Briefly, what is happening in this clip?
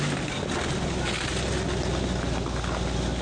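Off-road 4x4's engine running at low speed as it crawls along a rough dirt track, the engine note changing a few times, with scattered knocks and rattles from the vehicle jolting over the ground.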